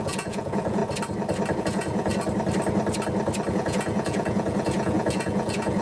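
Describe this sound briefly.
Bamford SD3 stationary engine running just after starting, with a rapid, even knock.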